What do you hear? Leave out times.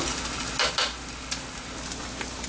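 Beaten egg frying in a hot square tamagoyaki pan over a gas flame.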